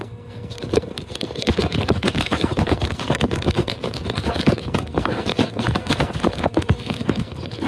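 Fast, irregular scratching and tapping close to the microphone, starting about a second in: a pencil or pen scribbling on paper.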